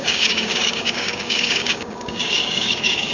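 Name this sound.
spray gun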